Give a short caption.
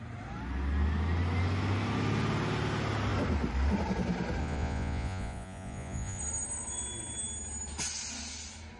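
Garbage truck running on compressed natural gas pulls up and stops. The engine runs with shifting pitch.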